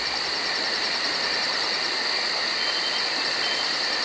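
Night insect ambience: crickets chirping in a fast, even pulse over a constant high insect trill.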